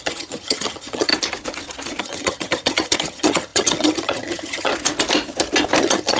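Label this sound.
hand tools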